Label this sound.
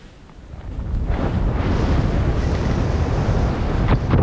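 skiing wind noise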